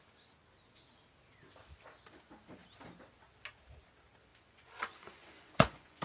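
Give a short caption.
A long pole knocking and scraping against a banana plant, stirring its leaves.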